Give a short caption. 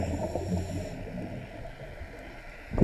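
Underwater breathing through a scuba regulator.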